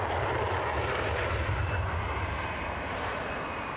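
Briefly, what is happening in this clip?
F-35A fighter on landing approach with its gear down, its single F135 turbofan running with a high, slightly wavering whine over a steady rush of jet noise. The whine fades for a while.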